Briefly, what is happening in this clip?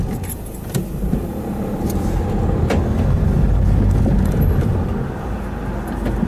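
A car being driven slowly, heard from inside the cabin.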